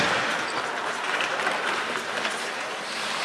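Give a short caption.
Ice hockey play: skates scraping on the ice and sharp clacks of sticks and puck.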